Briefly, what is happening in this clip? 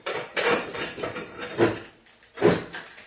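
Clunks and rattles from a pickup's front bumper being tugged and worked loose from its mounts, in a few short bursts.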